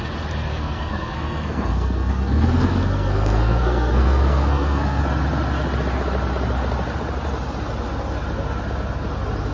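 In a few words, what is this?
tracked carrier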